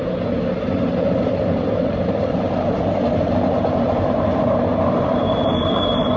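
Rhaetian Railway Glacier Express train, led by a Ge 4/4 electric locomotive, rumbling onto a curved viaduct and growing steadily louder as it approaches. About five and a half seconds in, a thin high wheel squeal starts as the wheels take the curve.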